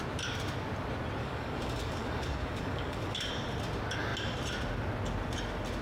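A dog's claws and paws tapping and clanking on the rungs of a metal ladder as it climbs, in a scatter of sharp, ringing metallic taps. The loudest comes about three seconds in.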